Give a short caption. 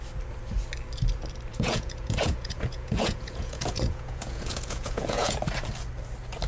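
Plastic shrink-wrap being torn and crinkled off a sealed trading-card box.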